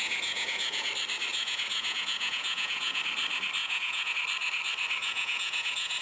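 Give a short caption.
Sound decoder of a Roco H0 model steam locomotive playing its running sound through the model's small loudspeaker: rapid steam chuffing and hiss, mixed with the rolling of the train on the track.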